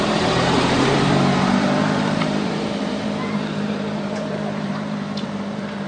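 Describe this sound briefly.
A motor vehicle passing on the street.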